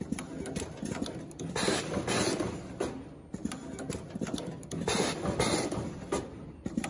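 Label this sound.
crimping machine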